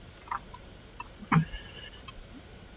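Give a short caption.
Computer mouse clicking now and then, about a dozen short, separate clicks over faint room noise.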